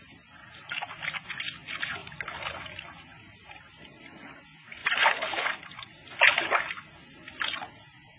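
Water splashing and sloshing in a series of short bursts, the loudest in the second half, as a fishing line is dragged through the shallows.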